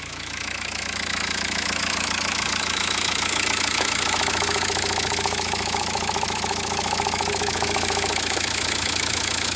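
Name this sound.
diesel engine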